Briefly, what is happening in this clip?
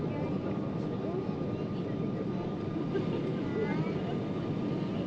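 Boeing 777-200 cabin noise on short final: a steady rumble of engines and airflow over the wing.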